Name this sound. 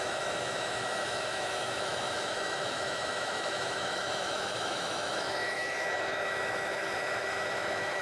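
heat gun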